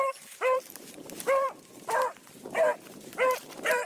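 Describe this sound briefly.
Beagle giving tongue on a track.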